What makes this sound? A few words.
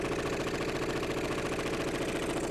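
diesel engine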